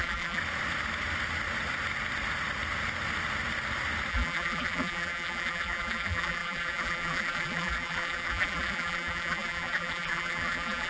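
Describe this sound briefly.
Steady, loud drone of a light aircraft's engine and propeller in flight, mixed with the rush of airflow over an externally mounted GoPro camera; the sound holds even throughout with no change in power.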